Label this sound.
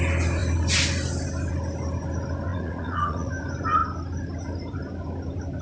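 vehicle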